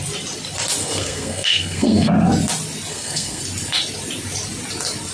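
Whole cumin seeds spluttering in hot mustard oil in a kadai: scattered sharp pops a second or so apart. A louder, duller sound comes about two seconds in.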